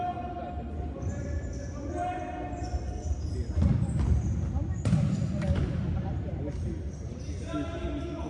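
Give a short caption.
Futsal ball being kicked and bouncing on a wooden sports-hall floor, a string of sharp knocks, with players' shouts and calls echoing around the hall.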